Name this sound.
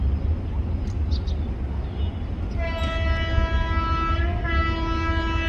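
train horn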